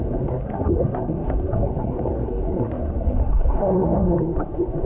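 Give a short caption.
Underwater noise picked up by a camera held below the surface.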